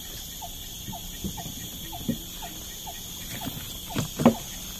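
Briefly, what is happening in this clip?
Insects in a forest droning steadily in several high pitches.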